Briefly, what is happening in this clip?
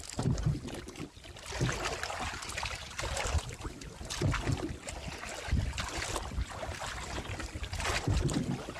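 Water sloshing against a small outrigger boat, with a handful of sharp knocks on the hull spread through it.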